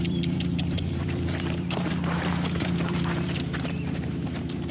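A ridden horse's hooves striking the sand footing of a round pen, a string of soft hoofbeats, over a steady low hum.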